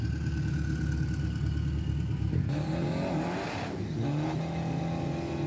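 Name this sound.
pickup truck engine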